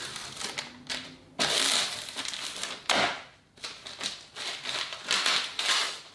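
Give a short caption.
Protective work gloves being pulled and peeled off the hands: irregular crinkling and rustling.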